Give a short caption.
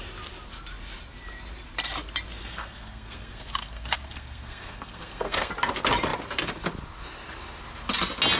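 Scrap metal being loaded into a pickup bed: a string of irregular clanks and crashes, some single sharp hits and some longer rattling clatters, over a low steady rumble.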